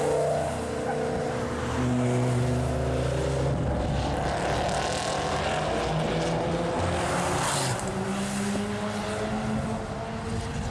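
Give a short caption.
Tuned Audi RS6's twin-turbo V10 running hard as the car drives past on the track.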